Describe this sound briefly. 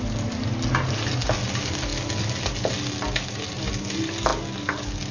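Onion and red bell pepper pieces sizzling in hot oil in a nonstick pan, stirred with a spatula, with scattered clicks and scrapes of the spatula against the pan.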